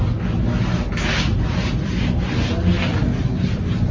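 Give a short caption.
Chalk blackboard being wiped clean.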